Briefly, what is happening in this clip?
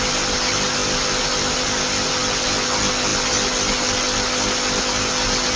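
Steady, unchanging hiss with a faint low hum, no speech.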